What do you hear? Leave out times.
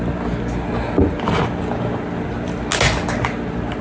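Cooked king crab shell cracking and snapping as the legs and claws are pulled and broken off the body by hand: a string of sharp, irregular cracks and clicks.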